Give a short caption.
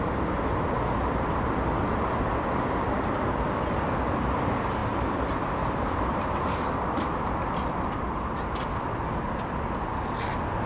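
Steady rush of wind and tyre noise from a moving bicycle, with a few sharp clicks and rattles along the way.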